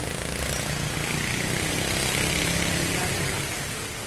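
KAI diesel locomotive running as it approaches: a rumbling drone with a hiss on top that swells about two seconds in and eases off near the end.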